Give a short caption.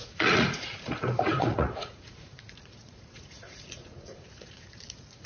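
Glossy slime being squeezed and stretched by hand.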